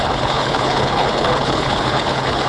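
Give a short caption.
Heavy rain beating on a car at about 48 mph, heard inside the cabin, mixed with wet-road tyre noise and a low engine hum.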